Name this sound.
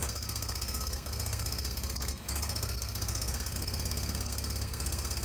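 tractor engine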